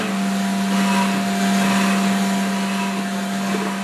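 Haas CNC vertical mill's spindle running an end mill through a wooden block: a steady, unchanging hum with a fainter higher whine and the hiss of the cut.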